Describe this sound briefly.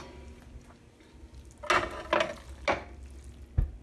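Metal spoon scooping cooked corn from a pan into a ceramic baking dish.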